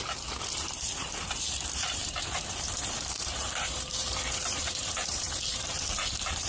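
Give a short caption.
Light rain falling on a garden.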